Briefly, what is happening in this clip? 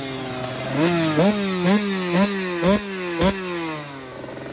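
Husqvarna motocross bike's single-cylinder engine idling and revved in quick throttle blips, each a sharp rise and fall in pitch.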